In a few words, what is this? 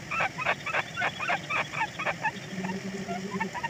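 bird chicks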